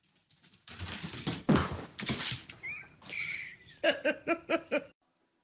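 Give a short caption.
Thumps and rustling.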